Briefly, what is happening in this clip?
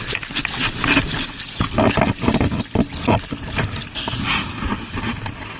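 Water sloshing and splashing at the water's edge as a hand reaches in.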